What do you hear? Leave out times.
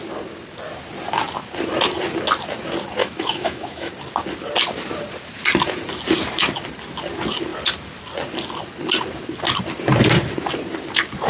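Close-up eating sounds: a person chewing rice and rohu fish curry eaten by hand, with wet mouth noises and many short sharp clicks and crunches.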